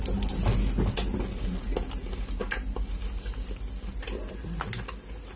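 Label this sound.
chewing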